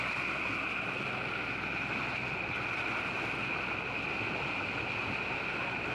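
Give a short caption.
Steady rushing noise of water along a sailboat's bow as it moves through calm sea.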